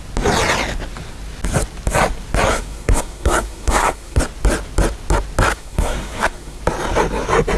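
Fingertips and fingernails tracing over a sketchbook's paper page in short, uneven strokes, about two a second, with a longer sweep about half a second in. Faint and very close, picked up by a tiny microphone lying on the page.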